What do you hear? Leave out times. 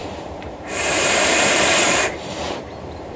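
Vaping on an e-cigarette.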